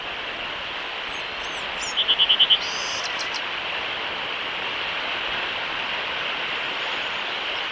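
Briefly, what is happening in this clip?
Steady outdoor hiss from a nest-cam microphone.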